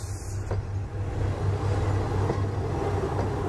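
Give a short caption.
Diesel railcar rolling slowly past, its engine thrumming under the body, with occasional sharp clicks from the wheels over rail joints.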